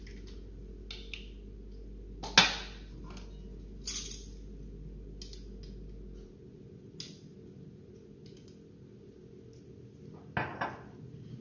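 Stainless steel measuring spoons clinking against each other and the steel double boiler while oil is measured out: a sharp clink about two and a half seconds in, another near four seconds, and a couple more near the end, over a low steady hum.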